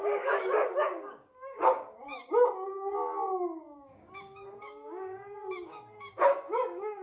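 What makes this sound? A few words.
dog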